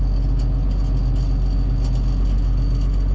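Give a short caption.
Case tractor engine running steadily, heard from inside the cab.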